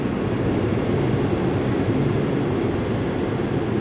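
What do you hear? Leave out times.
Train crossing a railway viaduct.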